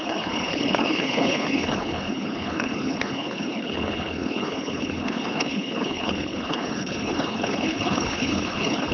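Electric food processor running steadily, grinding the kebab mince to a smooth paste, with a few sharp clicks over the motor's drone.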